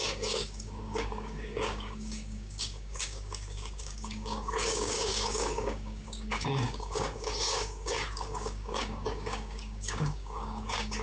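Close-up mouth sounds of someone eating khanom jeen rice noodles with spicy papaya salad: noodles being slurped in, with chewing, crunching and many short wet clicks.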